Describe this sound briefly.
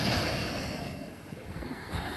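Sea waves surging onto the shore and breaking.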